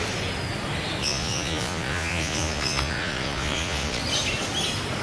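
Steady outdoor background noise with scattered short bird chirps, and a single sharp click about two and a half seconds in.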